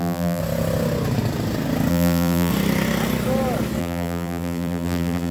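An engine running steadily close by, its pitch shifting a little, with people's voices talking faintly over it.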